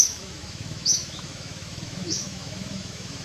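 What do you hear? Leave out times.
A small bird chirping outdoors.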